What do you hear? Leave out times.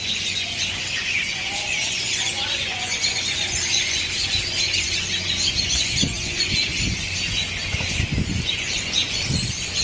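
A large flock of American robins calling, a dense, continuous chorus of chirps from many birds at once.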